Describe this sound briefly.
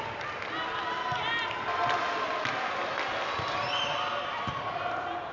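Crowd in a large indoor volleyball hall between rallies.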